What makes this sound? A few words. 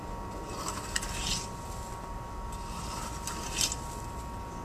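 rake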